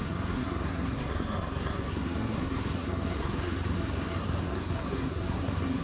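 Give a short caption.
A steady low mechanical hum, like a motor running, with a few faint clicks.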